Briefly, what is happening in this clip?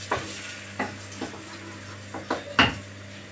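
Kitchen cooking at a gas hob.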